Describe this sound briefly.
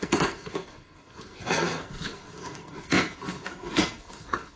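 Small cardboard shipping box being opened by hand: packing tape torn and the flaps pulled open and handled. It makes an irregular string of rips, scrapes and rustles, with several sharp cracks.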